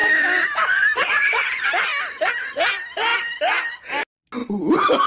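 Child's high-pitched laughter in quick short bursts, about three a second. It breaks off suddenly about four seconds in, and a different voice follows.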